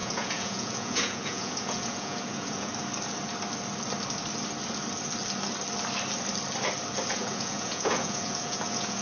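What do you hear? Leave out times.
Sea bream fillets sizzling as they fry in butter in a nonstick frying pan, with scattered pops and clicks.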